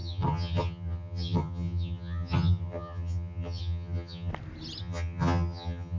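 A basketball bounces on asphalt several times, then near the end a missed three-point shot hits the portable hoop with a heavier thump and the ball bounces again. Birds chirp throughout.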